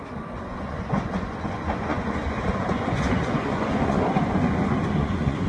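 A Breda light rail vehicle approaches and passes beneath, its wheels rumbling on the rails and growing louder, with a few faint clicks about a second apart. It is loudest about four to five seconds in, then begins to fade.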